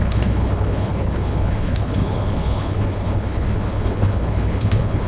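Computer mouse clicked three times, each a quick double tick of press and release, over a low steady electrical hum.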